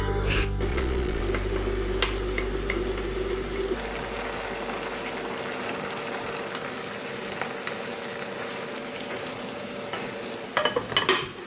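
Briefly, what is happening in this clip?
Millet and rice being washed by hand in a pot of water, swishing and splashing.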